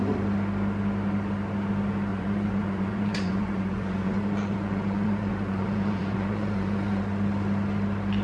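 Steady low electrical hum from a running kitchen appliance, with one faint click about three seconds in.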